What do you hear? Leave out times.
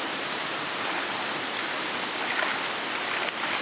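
A steady, even rushing hiss.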